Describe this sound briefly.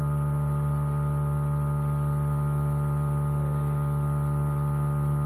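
The ASW 28-18E glider's sustainer ('turbo') engine running steadily at constant power, heard from inside the cockpit, with an unchanging pitch throughout.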